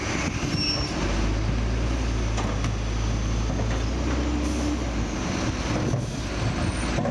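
Rear-loading garbage truck running at the curb, with a steady low engine drone from about a second in until about four and a half seconds in. A few knocks come as a wheeled bin is tipped into the hopper.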